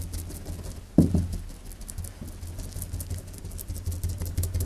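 Brush stippling epoxy into wet woven glass fabric: rapid light dabbing taps, several a second, compacting the laminate and working out the air bubbles. One brief low thud about a second in.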